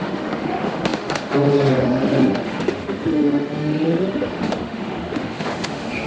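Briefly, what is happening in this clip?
Airport terminal ambience.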